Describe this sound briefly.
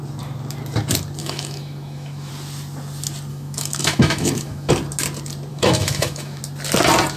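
Protective plastic film on a sandwich toaster's grill plates crinkling and rustling as it is handled.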